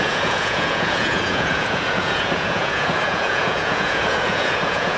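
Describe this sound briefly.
Freight train of container wagons passing fast over a level crossing, its wheels clacking in rhythm over the rail joints.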